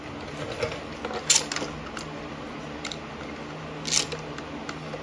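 A few separate light clicks and taps as a bar clamp is fitted and snugged around an aluminium carburetor body, setting up to press in a new brass fuel inlet. A steady low hum runs underneath.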